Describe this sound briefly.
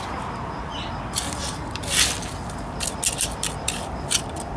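Small hand trowel scraping and digging into loose garden soil: a series of short, gritty scrapes and crunches.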